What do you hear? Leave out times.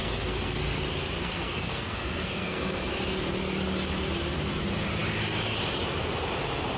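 Road traffic noise with a motor vehicle engine running, its pitch shifting as it speeds up and slows.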